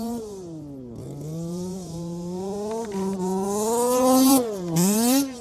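HPI Baja 5B, a 1/5-scale petrol RC buggy, its two-stroke engine revving up and down repeatedly as it drives across the grass. It is loudest about four to five seconds in, as it drives by.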